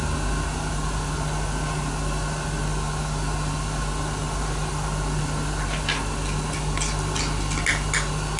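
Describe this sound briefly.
A cat eating from a ceramic food bowl.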